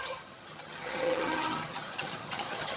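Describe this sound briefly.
Automatic chain link fence weaving machine running: a steady loud hiss and whir from the weaving.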